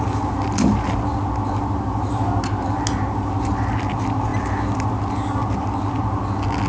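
Small metal screwdriver tip clicking and scraping against the tiny body screw of a plastic screwdriver-type line tester as the screw is tightened: a few faint sharp clicks, the clearest about half a second in, over a steady low hum.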